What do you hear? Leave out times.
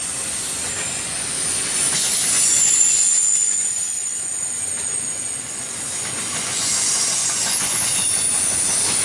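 Double-stack intermodal freight train's well cars rolling past at speed: a steady rumble and rattle of steel wheels on the rail.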